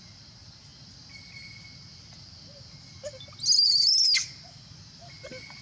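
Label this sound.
baby monkey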